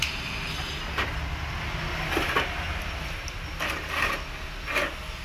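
Metal tools knocking and clinking against a bus's wheel hub and brake parts, about six sharp strikes at irregular intervals, some with a short ring, over a steady low rumble.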